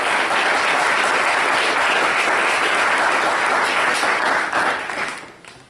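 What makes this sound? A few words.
applause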